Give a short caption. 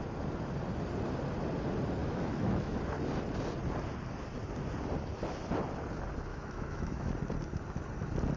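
Honda XL600V Transalp motorcycle ridden over a gravel and dirt track, its V-twin engine and tyre noise buried under loud wind buffeting on the on-board microphone.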